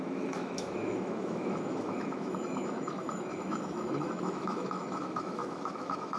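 A thin stick clicking and scraping against a small plastic cup as yellow screen-printing ink is stirred: irregular light taps, several a second, thickening from about halfway in, over a steady background noise.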